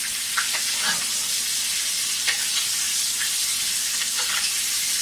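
Bone-in ribeye searing in a skillet of hot oil, butter and garlic: a steady sizzle with scattered small pops and crackles of spattering fat.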